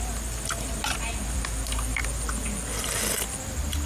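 Scattered small clicks and taps, with a short rustle about three seconds in, over a faint steady high-pitched hum.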